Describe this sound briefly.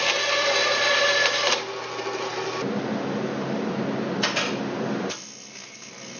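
Electric arc welding on a 5 mm aluminium bracket.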